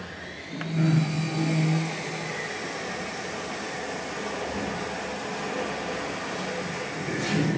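A steady mechanical whirring noise, like a motor running, with a louder low hum about half a second in. It drops away at the end.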